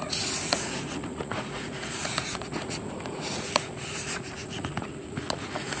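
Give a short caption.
A folded strip of paper rubbed up and down between a laser toner cartridge's developer roller and its doctor blade, a dry scraping in repeated strokes with small clicks. This is done to clear the uneven, moisture-affected toner layer on the roller.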